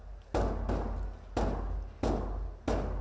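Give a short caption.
Large red Vietnamese barrel drum on a wooden stand, beaten with a wooden stick.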